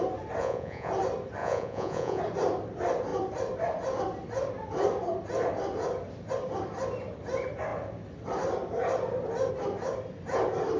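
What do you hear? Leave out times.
Many dogs in a shelter kennel barking and yipping, on and on without a break.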